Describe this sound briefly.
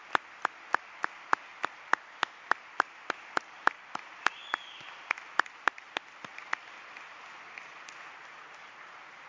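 Audience applauding.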